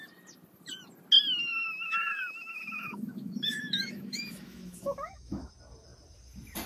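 Cats in a standoff: high-pitched cries with bending pitch, one held for about a second and a half, with a low growl under them about halfway through, then a few short knocks.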